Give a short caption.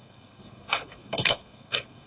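Computer mouse clicks, about a dozen sharp, irregularly spaced clicks as buttons and menu items are picked.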